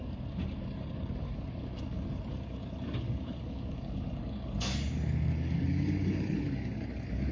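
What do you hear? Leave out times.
Heavy log truck's diesel engine pulling a loaded log trailer at low speed, its pitch rising and falling several times as it revs through the gears.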